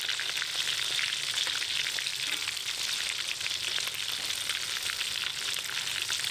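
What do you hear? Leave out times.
Breaded food frying in hot oil in a pan: a dense, steady sizzle of bubbling oil.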